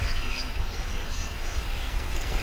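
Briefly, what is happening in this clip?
Outdoor ambience: birds chirping.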